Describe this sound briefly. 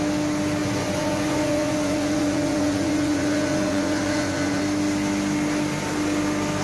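Straw bale crushing and grinding machine (a rotary cutter tub combined with a hammer mill) running steadily while shredding and grinding straw, a constant hum under a dense rushing noise.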